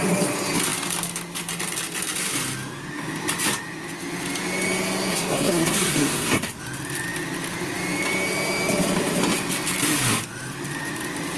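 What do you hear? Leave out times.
Electric centrifugal juicer running.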